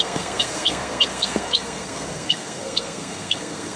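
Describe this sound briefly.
Pekin bantam chick peeping.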